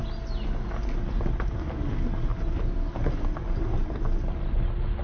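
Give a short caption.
Vehicle engine running steadily while driving, with wind on the microphone and scattered knocks and rattles.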